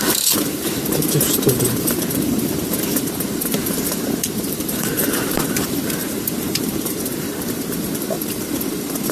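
Handling noise from a small winter jigging rod being worked over an ice hole: a rustle near the start, then scattered light clicks, the sharpest two just past four and a half seconds in, over a faint steady low background noise.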